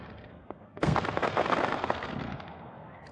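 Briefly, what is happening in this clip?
Aerial fireworks bursting close overhead.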